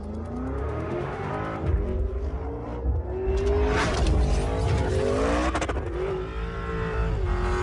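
Car engine revving hard and accelerating: its pitch climbs, falls back at gear changes about four and five and a half seconds in, and climbs again, ending on a steady high note.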